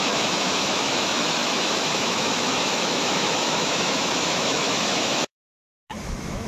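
Waterfall rushing: a steady, loud roar of falling water that cuts off suddenly almost five and a half seconds in, then after a short gap a second, quieter stretch of rushing water with more low rumble.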